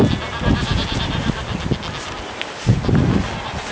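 Calls from a colony of nesting albatrosses and penguins, a run of overlapping calls. They are loudest just after the start and again about three seconds in.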